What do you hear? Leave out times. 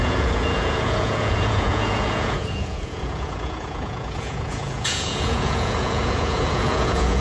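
DAF CF85.410 8x4 tipper truck's diesel engine running as it drives off and manoeuvres.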